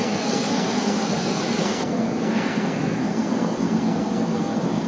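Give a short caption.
Aircraft engine noise on a flight line: a steady drone with a constant low hum.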